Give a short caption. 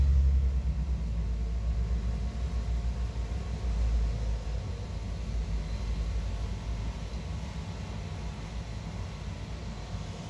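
Low, steady rumble of idling vehicle engines.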